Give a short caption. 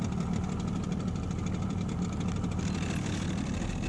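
Boat's outboard motor running steadily at low trolling speed, a continuous low hum.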